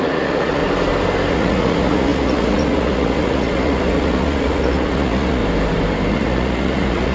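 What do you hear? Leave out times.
Jeep Wrangler JL engine running at low revs as it crawls a rocky dirt off-road trail, with a steady deep rumble.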